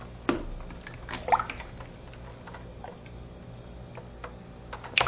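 Thick cold process soap batter poured from a large plastic container into a plastic measuring pitcher: a soft, quiet pour with a few light clicks and knocks of plastic. The batter has just been brought to emulsification and is being split off into pitchers.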